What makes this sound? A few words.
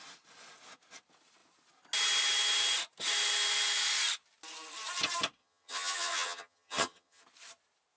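jigsaw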